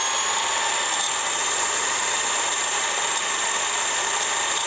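Parkside Performance PWSAP 40 Li A1 cordless 230 mm angle grinder running free at full speed with no load, a steady high whine.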